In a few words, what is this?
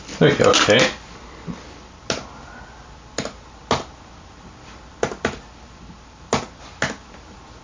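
computer keyboard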